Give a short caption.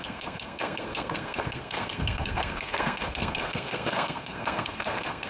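Hoofbeats of a red roan Quarter Horse yearling colt moving around a sand round pen: a run of quick sharp clicks and thuds.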